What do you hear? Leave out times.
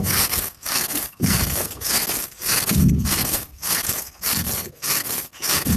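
A knife blade being sharpened by stroking it back and forth against a wooden block.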